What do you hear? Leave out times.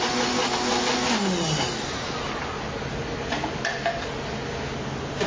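Countertop blender blending frozen fruit and milk into a smoothie, with no ice added, while its tamper is pushed down into the jar.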